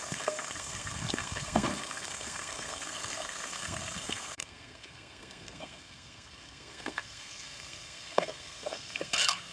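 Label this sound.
deep frying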